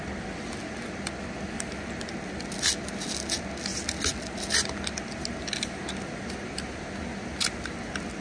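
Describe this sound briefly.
Craft knife cutting through cardboard: faint scratching strokes with a few sharp clicks, over a steady low hum.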